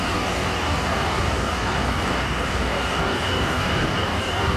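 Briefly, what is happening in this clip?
Diesel-hauled freight train of silo hopper wagons rolling past, with a steady rumble of wheels on rail and diesel engine running, plus a steady high-pitched whine.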